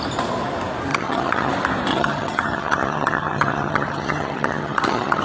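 Table tennis ball knocking in an even run of short, sharp clicks, about three a second, over the steady background noise of a large sports hall.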